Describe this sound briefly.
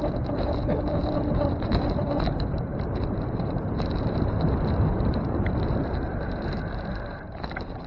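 Rushing wind and tyre noise on a bicycle-mounted camera riding along city streets.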